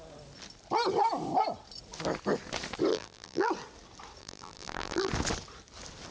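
A dog barking: about half a dozen loud, short barks, starting about a second in and spaced irregularly over the next four seconds.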